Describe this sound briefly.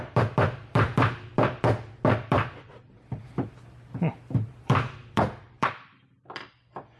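Hammer blows on a homemade metal crimping die, crimping a lug onto a heavy battery cable.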